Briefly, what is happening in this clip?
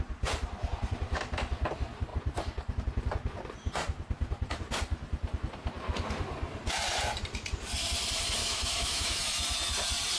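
Hard plastic fairing panels of a Honda Wave 110 scooter-style motorcycle clicking and knocking as they are fitted into place, over a low, fast, steady putter.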